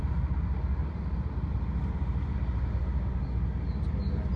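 Steady low outdoor rumble of road traffic and idling fire engines.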